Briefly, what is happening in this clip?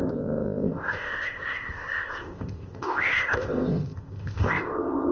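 Two tabby cats yowling while they play-fight: about four long, wavering calls one after another, the first falling in pitch.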